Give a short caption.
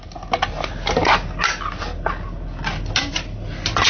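Ring-pull metal lid of a food can being opened.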